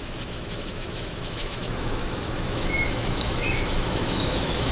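Spice shaker rattling as dry beef rub is shaken over a raw steak, heard as faint irregular ticks over a low steady outdoor rumble. Two short high chirps come a little past the middle.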